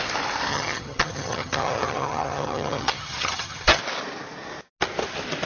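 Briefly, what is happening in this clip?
Skateboard urethane wheels rolling on concrete, broken by several sharp clacks of boards popping and landing.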